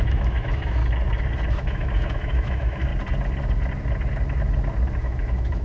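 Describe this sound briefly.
Off-road vehicle's engine running as it drives, a steady low rumble.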